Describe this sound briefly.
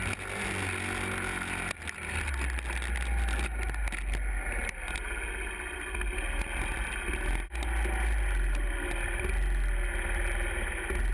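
Small Honda 50cc four-stroke single-cylinder dirt bike engine ridden over a dirt trail, its pitch rising and falling with the throttle, over heavy wind buffeting on the microphone.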